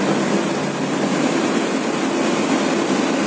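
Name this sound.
industrial machinery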